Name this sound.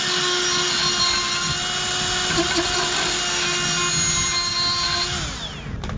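power drill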